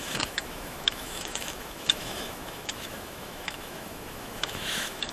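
Irregular sharp clicks and ticks with a short rustle about four and a half seconds in: handling noise from an action camera turned in a gloved hand.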